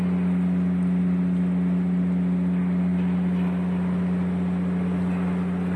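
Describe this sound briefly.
Ship's bilge pump running, a steady loud hum with one low drone and its overtones, as it draws rainwater out of a cargo hold. The suction is drawing well and the water level is dropping fast.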